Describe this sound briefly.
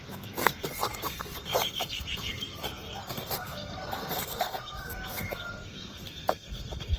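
Shoes tapping and scuffing on a concrete rooftop in irregular light steps during shadowboxing footwork, with birds calling now and then in the background.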